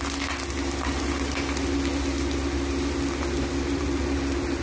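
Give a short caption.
A jaggery-and-flour pancake frying in oil on a hot tava, with a steady sizzle and small scattered pops over a constant low hum.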